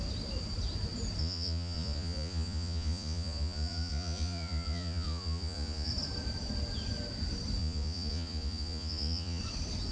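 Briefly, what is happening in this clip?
Steady, high-pitched insect trill, faint.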